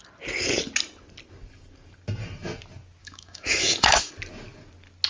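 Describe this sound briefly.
Close-up eating sounds of dhido and sisnu eaten by hand.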